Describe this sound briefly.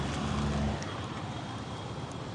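Road traffic noise heard from a moving vehicle: steady engine and tyre rumble with a few short car-horn toots.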